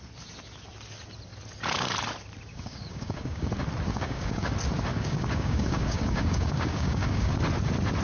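A horse neighs briefly about one and a half seconds in, then galloping hoofbeats on grass build up and grow steadily louder, a fast continuous drumming of hooves.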